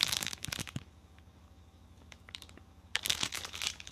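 Plastic packaging crinkling as it is handled, in two stretches: one in the first second and another from about three seconds in, with a quieter gap between them that holds a few faint ticks.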